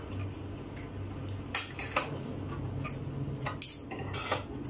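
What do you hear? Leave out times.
Metal spoon and fork clinking and scraping against a ceramic plate during a meal, a series of separate short clinks spread through, over a faint low steady hum.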